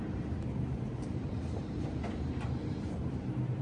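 Steady low hum and rumble of a store's refrigerated freezer aisle, with a few faint ticks.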